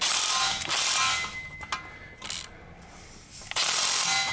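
Power gun run in two bursts of about a second and a half each, driving the bolts of the V-band clamps on an exhaust system.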